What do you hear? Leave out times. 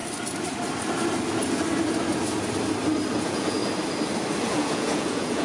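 A diesel locomotive and its passenger coaches pass close by, the wheels clicking over rail joints as the rumble of the train grows louder.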